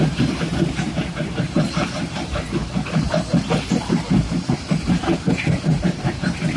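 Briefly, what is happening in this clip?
Stone crusher plant running.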